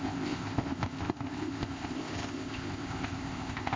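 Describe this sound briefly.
Motorcycle engine idling steadily with a low, even rumble, with a few faint clicks over it.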